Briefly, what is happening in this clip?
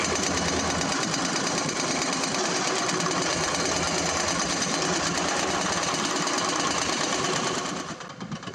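Excavator-mounted hydraulic rock breakers hammering limestone: a rapid, continuous pounding over running diesel engines.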